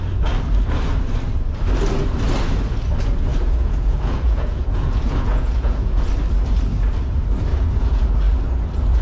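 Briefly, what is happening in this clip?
Tram running along its track, heard from inside the car: a steady low rumble of motors and wheels.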